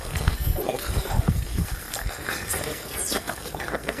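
Lake water splashing and lapping around a small boat as fishing cormorants paddle and a long-handled net is dipped in, over an uneven low rumble.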